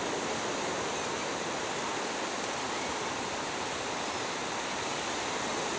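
Ocean surf breaking and washing up on a sandy beach: a steady, even rush of waves.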